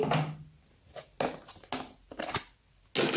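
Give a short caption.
Hands squishing, pressing and mixing slime studded with sprinkles and cut straw pieces, with plastic slime tubs handled.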